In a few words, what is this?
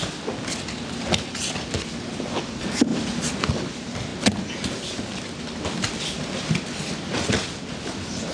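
judo practice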